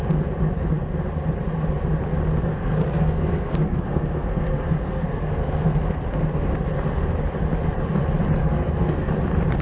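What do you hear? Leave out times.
Steady wind rumble on the microphone of a camera riding with a bicycle race at speed.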